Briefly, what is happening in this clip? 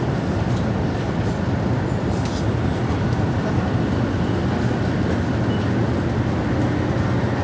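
Steady low rumble of a 500 series Shinkansen in motion, heard from inside the passenger car.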